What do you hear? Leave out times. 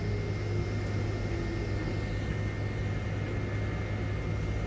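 Steady low machinery hum inside a crane operator's cab as the crane hoists its container spreader, with a few faint clicks.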